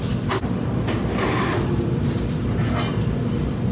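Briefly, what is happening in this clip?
Handling sounds at an electric kitchen oven with a foil-covered baking pan.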